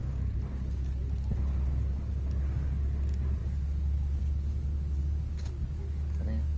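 A steady, loud low rumble with scattered faint clicks, and a short voiced sound about six seconds in.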